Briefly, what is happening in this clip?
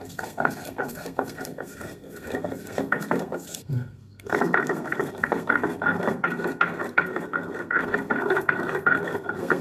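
Onion and ginger being ground into a wet paste on a shil-nora: a stone grinding stone rubbed hard back and forth over a stone slab, giving a dense, gritty scraping and crunching.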